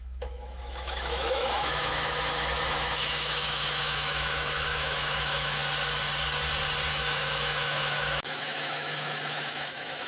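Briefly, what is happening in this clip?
Belt grinder running while a steel knife blank cut from a bearing outer race is pressed against the belt: a loud, steady grinding hiss over the motor's hum, its tone shifting abruptly a couple of times.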